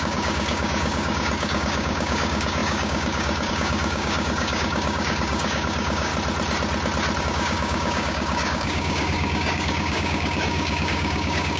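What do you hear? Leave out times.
Small four-stroke engine running steadily, driving a chaff cutter while green fodder is fed into it.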